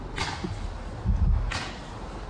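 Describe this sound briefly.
Consumer fireworks going off.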